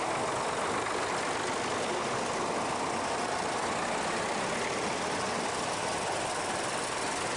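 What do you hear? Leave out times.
Tractor engines running steadily as a line of vintage and modern tractors drives slowly past one after another, a continuous engine noise with no pauses.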